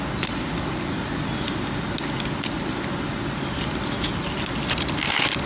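Plastic toy horse figures and a cardboard play stable being handled: a few sharp clicks and taps, and a short rustle near the end, over a steady low background rumble.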